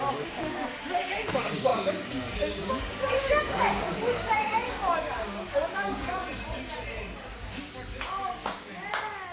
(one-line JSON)
{"title": "amsterdam, marnixstraat, melkweg cafe", "date": "2010-07-10 19:19:00", "description": "at the melkweg cafe in the afternoon, watching the soccer wm quarterfinal with a group of dutch fans - goalscreams\ncity scapes international - social ambiences and topographic field recordings", "latitude": "52.36", "longitude": "4.88", "altitude": "-1", "timezone": "Europe/Amsterdam"}